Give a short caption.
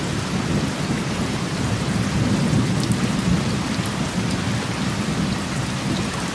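Steady rain with a long rolling rumble of thunder.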